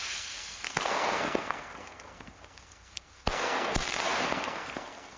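Fireworks packed into a Pyroland Explosiv Car toy car going off: a rushing hiss, a sharp bang about a second in with a fading hiss of sparks after it, then two more sharp bangs close together past the middle, trailing off in hiss.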